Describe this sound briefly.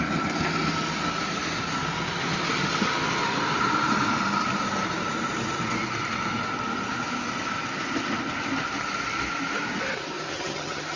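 Hornby A4 Pacific model locomotive running laps of the layout with its coaches: a steady electric motor whine over the rattle of wheels on the track.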